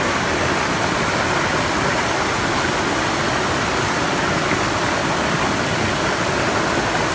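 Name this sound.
stream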